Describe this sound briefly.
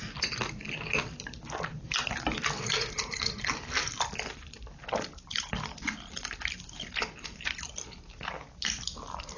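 A person chewing and biting food close to the microphone, with many short crunchy and wet clicks throughout.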